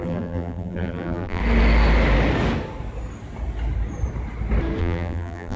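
Busy bus-station ambience: a crowd's chatter and footsteps echoing in a passage, with a loud rushing noise about one and a half seconds in that lasts about a second.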